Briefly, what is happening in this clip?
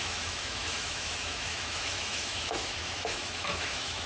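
Cut-up chicken thighs frying in oil in a pot, a steady sizzle as they brown, with sharp knocks every so often as a utensil stirs and turns the chicken against the pot.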